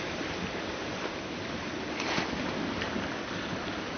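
Spring ice drift on a river: water rushing with broken ice floes jostling and grinding against each other in the current. A brief louder rush comes about two seconds in.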